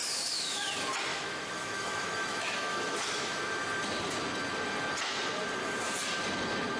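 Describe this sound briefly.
Automatic sheet-metal air duct production line running with a steady machine noise and a faint constant whine. It is broken by several metallic clanks and a scrape of galvanized steel duct sheet being handled.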